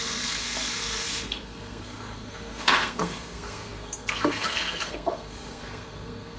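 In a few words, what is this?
water pouring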